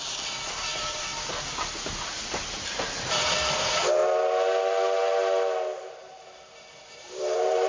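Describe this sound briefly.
Steam locomotive chime whistle sounding a series of blasts: two long ones, a very short toot, a long one (the long-long-short-long of a grade-crossing signal).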